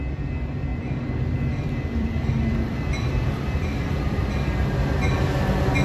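An EMD F40PH-series diesel locomotive running and growing louder as it pulls a bilevel commuter train in close. Sharp clicks from the wheels start about two and a half seconds in.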